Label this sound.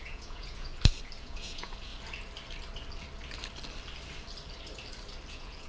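click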